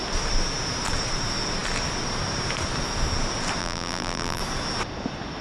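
A night insect trilling on one steady high pitch, which cuts off abruptly about five seconds in, over a steady hiss, with a few faint clicks.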